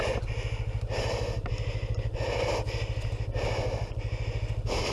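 A dirt bike's engine idling with a steady low beat, under a rider's heavy panting, about one breath a second.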